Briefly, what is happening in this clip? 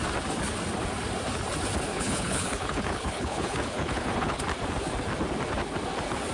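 Wind buffeting the microphone at an open window of a moving train, over the train's running noise on the rails.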